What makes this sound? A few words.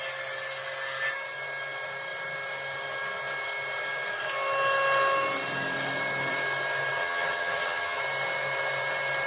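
jointer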